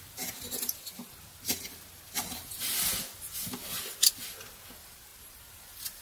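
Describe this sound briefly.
A Rough Rider pocket knife blade slicing small chips from a pine carving: faint, irregular cutting clicks and scrapes.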